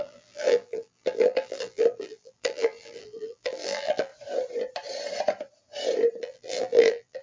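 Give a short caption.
Wooden spoon scraping pie filling from a can and spreading it over fruit in a foil-lined Dutch oven: a steady run of short wet scrapes and taps.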